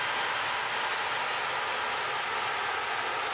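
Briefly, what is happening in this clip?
Jet airliner's engines whining steadily at low power.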